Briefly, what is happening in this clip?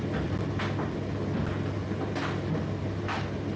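Indesit IDC8T3 condenser tumble dryer running mid-cycle: a steady low hum from the motor and drum, with irregular light clicks and knocks scattered through it.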